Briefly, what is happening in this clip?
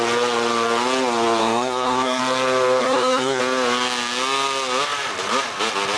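Dirt bike engines revving hard and unevenly, the pitch rising and falling with the throttle as the bikes push through a muddy river, with water splashing.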